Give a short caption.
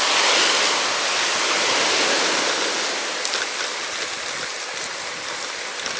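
Steady rushing noise like running water, swelling and fading slowly.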